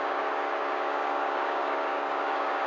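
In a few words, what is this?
paramotor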